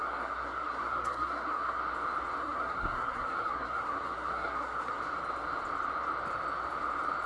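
Steady machinery noise aboard a ship, an even hiss-like drone with its weight in the middle pitches, unchanging throughout, with a brief low bump about three seconds in.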